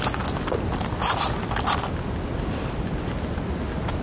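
Rustling and scraping of branches and leaves brushing against clothing and gear as someone climbs down through a tree, with a few light clicks early on and two louder rustles between one and two seconds in.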